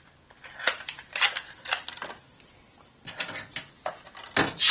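Small clicks and rattles of new spark plugs and their packaging being handled on a metal workbench, ending in a louder metallic clatter that rings briefly.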